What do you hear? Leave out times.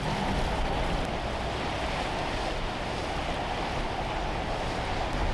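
Wind buffeting the microphone over the steady drone of boat engines and the wash of waves in an ocean inlet.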